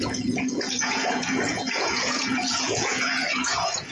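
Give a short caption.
Running, splashing water: a continuous grainy rush with many small splashes.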